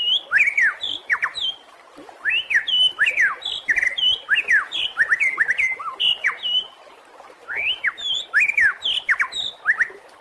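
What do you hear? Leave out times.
White-rumped shama (murai batu) singing in an aggressive, fired-up way.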